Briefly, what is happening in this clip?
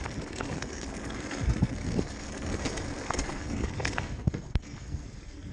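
Mountain bike rolling fast down a loose gravel and rock track: tyres crunching and the bike rattling and clicking over the stones, with a low wind rumble on the microphone.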